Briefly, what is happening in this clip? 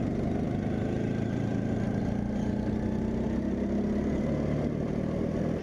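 Go-kart engines running hard, their pitch rising and falling as the karts accelerate and slow through the corners.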